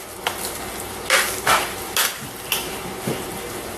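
A utensil scraping and tapping inside a clear plastic food processor bowl as chopped cauliflower is scooped out into a glass bowl: about six light, scattered knocks, the loudest a little over a second in.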